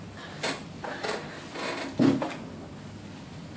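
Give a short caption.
A few short splashes and knocks as a toddler's hands slap and swish the foamy water in a plastic baby bath.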